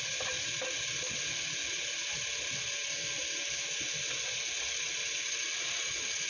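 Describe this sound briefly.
Hot oil sizzling steadily in a frying pan after golden-brown garlic has been fried in it, with a few light clicks as a wooden spatula scoops the garlic against the pan.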